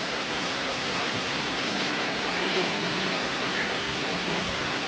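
Steady, even rushing noise, with faint voices now and then.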